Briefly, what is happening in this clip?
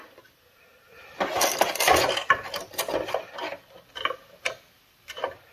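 Hard plastic parts of a cut-open battery pack housing being handled: scattered clicks and knocks.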